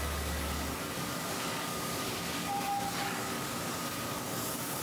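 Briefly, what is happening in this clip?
Steady outdoor background noise, an even hiss.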